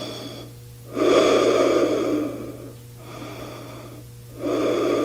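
A woman breathing slowly and audibly close to the microphone while holding a yoga pose, in long even breaths. Two stronger breaths of about a second and a half each alternate with quieter ones.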